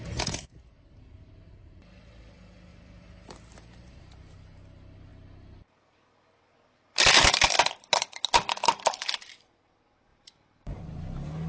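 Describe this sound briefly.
A car's engine runs while its tyre rolls over and crushes small objects.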